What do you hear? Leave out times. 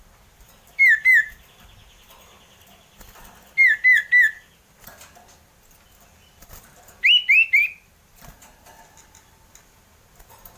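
Common iora (cipoh) calling.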